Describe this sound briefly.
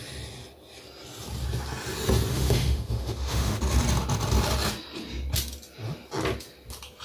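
Box cutter blade slicing through packing tape along the seam of a cardboard box, a rough scraping in two main stretches, with a few sharp knocks as the cardboard is handled.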